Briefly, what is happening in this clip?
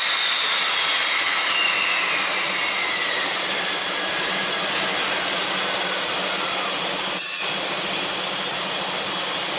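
JR Freight EF65 DC electric locomotive hauling a container freight train rolling slowly past the platform.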